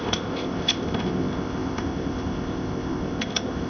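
A steady low machine hum with a few light metallic clicks as an Allen key turns a bolt into a metal adapter plate.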